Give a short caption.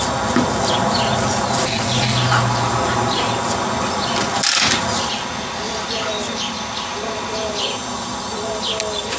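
Backyard outdoor sound picked up by a 1990s Mini DV camcorder's built-in microphone.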